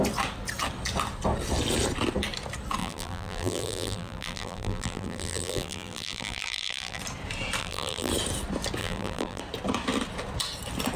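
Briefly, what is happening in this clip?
Ice being chewed and crunched between teeth.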